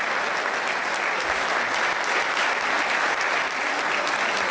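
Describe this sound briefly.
A large seated audience applauding, with steady, sustained clapping that does not let up.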